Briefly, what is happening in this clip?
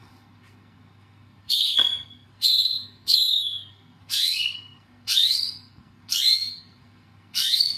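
Caged songbird giving a series of sharp, falling chirps.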